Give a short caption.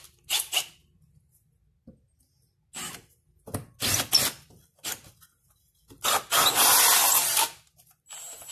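Cordless drill spinning a hole saw through a square of drywall: a few short bursts.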